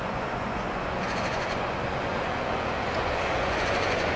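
Vossloh MaK G2000 diesel-hydraulic locomotive approaching from a distance with a freight train, its engine a steady low drone that slowly grows louder.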